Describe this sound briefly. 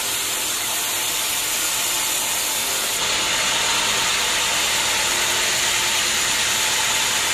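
Band sawmill running, its blade ripping lengthwise through a teak beam: a steady loud machine noise with a sawing hiss.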